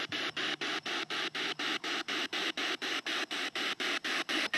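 Spirit box sweeping through radio frequencies: a hiss of static chopped into even bursts, about six a second.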